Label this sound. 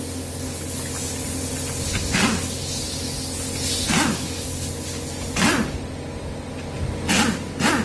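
air wrench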